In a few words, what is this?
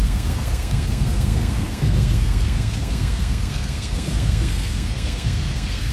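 rain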